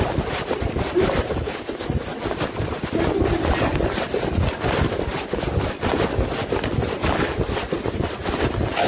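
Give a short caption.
Footsteps with rustling handling noise.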